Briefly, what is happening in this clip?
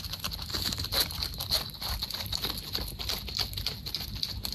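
A stray cat eating wet cat food from a paper plate.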